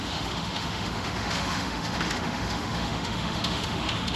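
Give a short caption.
Red Massey Ferguson tractor running a PTO-driven wood chipper, the engine working steadily under load as the chipper blows chips out of its chute.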